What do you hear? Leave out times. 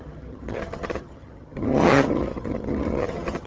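Dirt bike engine heard from an onboard camera while racing, its pitch rising and falling over and over as the throttle opens and closes and gears change, with knocks and rattles over rough ground.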